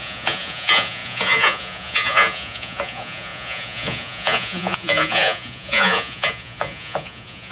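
A metal spoon stirring and scraping a thick tomato-and-onion masala around a metal pan, with irregular scrapes against the pan over a steady sizzle of frying. The spices have just gone in and are being mixed into the frying base.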